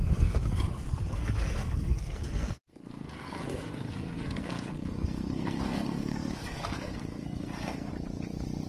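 Low wind and water noise that cuts off suddenly about two and a half seconds in, followed by a small engine running steadily.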